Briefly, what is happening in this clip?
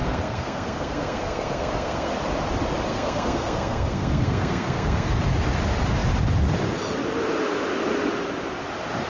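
Baltic Sea surf washing in steadily on a wide sandy shore.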